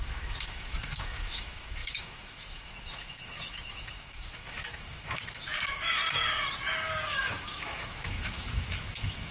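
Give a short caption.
Chickens clucking and calling in the background.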